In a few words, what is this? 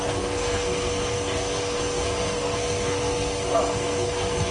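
birds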